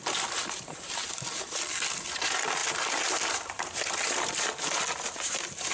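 Horse eating with its muzzle to the ground close to the microphone: irregular crunching and rustling of chewing and nosing through feed and dry ground.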